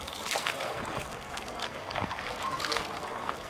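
River water splashing and dribbling as people wade waist-deep and a man scoops handfuls of water over his head, with many small irregular splashes and drips.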